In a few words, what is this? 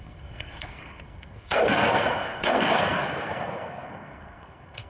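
shotgun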